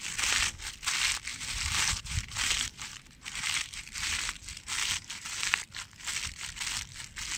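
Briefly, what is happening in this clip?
Aluminium foil crinkling and crumpling in dense, irregular crackles as it is folded and pressed tightly around a fish.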